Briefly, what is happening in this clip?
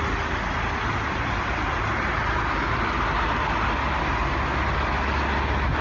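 Steady low rumble of a motor vehicle.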